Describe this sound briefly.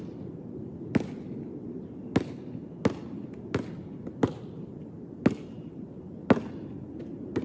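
A basketball bouncing on a hard outdoor court.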